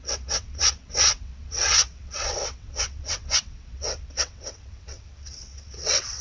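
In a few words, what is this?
painting on canvas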